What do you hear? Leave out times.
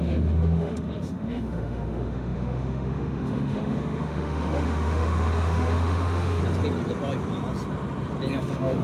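Road noise inside a moving car's cabin.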